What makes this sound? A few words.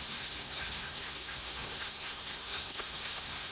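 hiss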